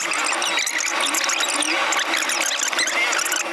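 Fast-forwarded dialogue: voices sped up into a dense, high-pitched, squeaky chatter, which cuts off suddenly at the end.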